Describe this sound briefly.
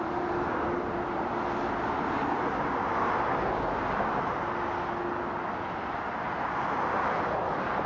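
Continuous road traffic noise: cars and heavy lorries driving past, an even rush of tyres on tarmac and engines.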